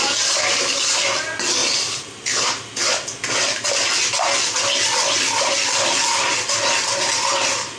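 Wooden spatula stirring and scraping semolina through hot ghee in a coated kadai, an uneven run of scrapes and knocks against the pan over a frying hiss as the suji starts to roast.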